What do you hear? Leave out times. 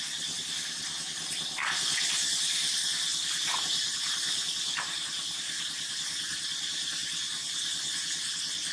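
Steady outdoor insect chorus, a continuous high buzzing hiss, broken by a few brief sharp squeaks.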